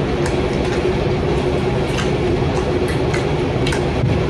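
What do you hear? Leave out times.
Eating sounds from chewing fried chicken: scattered faint, sharp clicks over a steady low hum.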